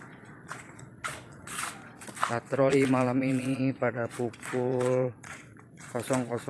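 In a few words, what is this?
male voice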